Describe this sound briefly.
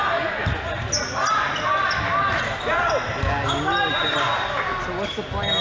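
Indoor volleyball play in a large, echoing gym: the ball being struck in passes and hits, sneakers squeaking on the sport-court floor in short clusters, and players' voices.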